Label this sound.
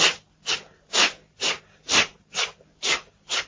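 human voice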